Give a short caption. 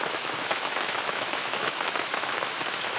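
Steady rain falling on a camping tarp overhead, with many separate drops striking it.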